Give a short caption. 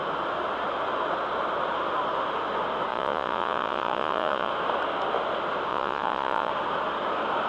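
Niagara's American Falls pouring onto the boulders at its foot: a steady, unbroken rush of falling water.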